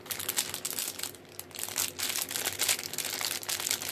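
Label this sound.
plastic bag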